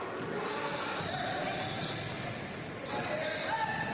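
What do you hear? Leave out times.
Basketball dribbling on a hardwood gym floor during a game, with indistinct shouts and chatter from players and spectators and brief high squeaks, all echoing in a large hall.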